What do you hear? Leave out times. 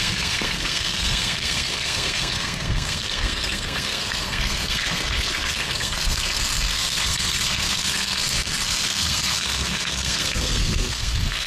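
Fish deep-frying in hot oil in a plough-disc pan over a wood fire.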